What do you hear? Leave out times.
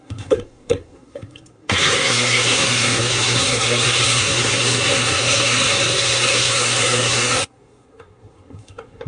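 Small personal blender grinding chopped aloe vera leaf. After a couple of sharp knocks.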